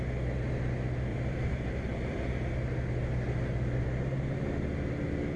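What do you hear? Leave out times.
Robin HR200 light aircraft's piston engine and propeller droning steadily, heard inside the cockpit.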